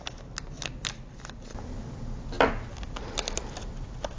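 Thin plastic bag crinkling faintly as it is wrapped and tucked by hand, in scattered light clicks and crackles, with one louder rustle about two and a half seconds in.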